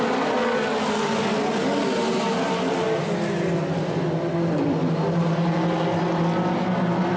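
A pack of Pro 4 race trucks running at racing speed around an oval, several engine notes overlapping and wavering up and down as the trucks go through the turns and past.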